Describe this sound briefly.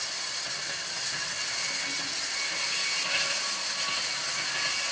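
Large vertical band saw ripping a palm log lengthwise: a steady hissing cut with a few sharp clicks.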